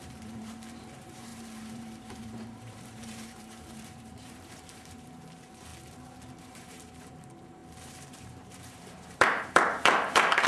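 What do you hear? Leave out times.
Low room noise with a faint steady hum.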